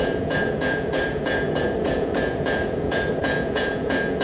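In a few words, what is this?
hammer and anvil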